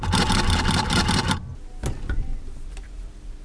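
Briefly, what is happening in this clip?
Chinese shoe-patcher leather sewing machine stitching through two layers of leather.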